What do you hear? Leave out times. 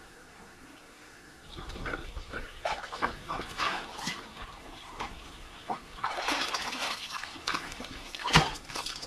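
African elephants drinking from a small pool.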